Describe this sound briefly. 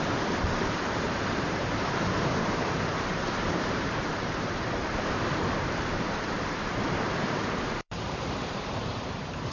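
Wind-driven lake waves breaking and washing onto a sandy shore.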